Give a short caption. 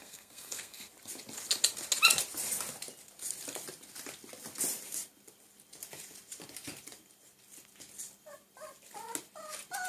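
Cirneco dell'Etna puppies playing on a tiled floor.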